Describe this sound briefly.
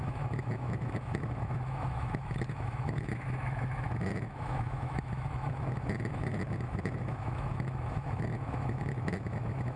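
Loud, steady wind rush on the microphone of a bike-mounted camera on a road bike descending at speed.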